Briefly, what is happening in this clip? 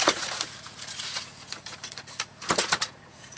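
Scattered clicks, knocks and rattles of handled gear.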